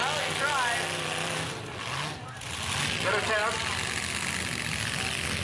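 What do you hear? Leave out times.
Several demolition derby pickup trucks' engines revving up and down again and again as the trucks drive and ram each other, over a dense background of crowd noise.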